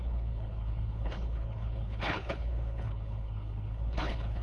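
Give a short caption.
Caterpillar mini excavator's diesel engine running steadily while the machine works rocks and brush.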